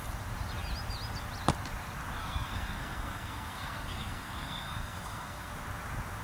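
Outdoor field ambience with steady wind noise on the microphone, broken by a single sharp slap about one and a half seconds in, a football being caught in the hands; faint bird chirps come and go.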